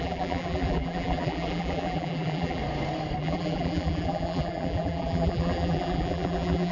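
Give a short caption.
Racing pickup truck's engine heard from inside its cab at race speed, the engine note climbing and falling again and again as it accelerates and slows for corners, over constant road and wind noise.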